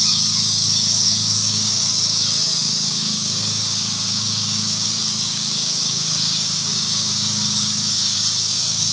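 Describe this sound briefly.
A steady, high-pitched chorus of insects shrilling without a break, over a low steady hum.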